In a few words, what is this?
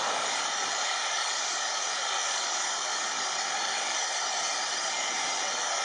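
jet engine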